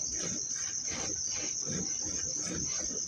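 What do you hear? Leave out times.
A cow being milked by hand into a steel milk can.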